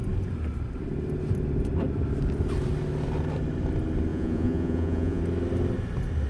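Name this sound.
car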